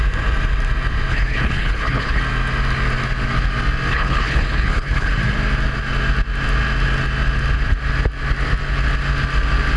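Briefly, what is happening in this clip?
Snowmobile engine running steadily while the machine is ridden over snow, with wind on the microphone.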